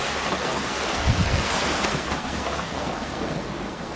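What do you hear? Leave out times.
Small waves washing onto a sandy beach.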